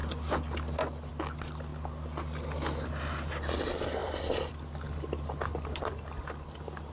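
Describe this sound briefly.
Close-miked chewing and biting of spicy braised warty sea squirts (mideodeok) with bean sprouts: many small wet clicks and smacks as several people eat.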